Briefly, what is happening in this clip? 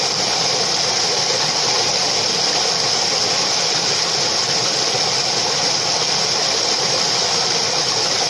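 Water rushing and splashing down a small cascade over rocks in a stream, a steady unbroken rush with a bright hiss.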